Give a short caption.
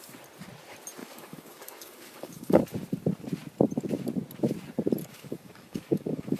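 Footsteps crunching in snow: scattered soft crunches.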